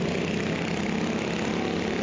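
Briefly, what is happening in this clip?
Racing riding lawn mower engines running hard and revving, their pitch rising and falling as the mowers run the track.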